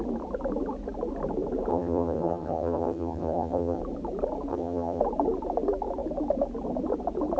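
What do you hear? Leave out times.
Steady underwater bubbling ambience: a dense, even stream of bubbles over a low hum.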